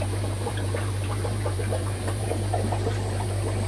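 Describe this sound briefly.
Aquarium filtration running: water bubbling and trickling in a dense crackle over a steady low pump hum.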